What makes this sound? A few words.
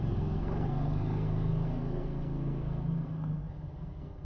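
vehicle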